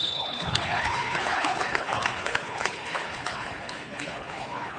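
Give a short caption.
Gym sound of a basketball game.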